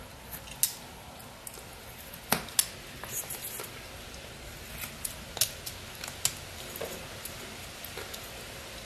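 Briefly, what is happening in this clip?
Pocket knife blade paring small cuts in eastern white pine.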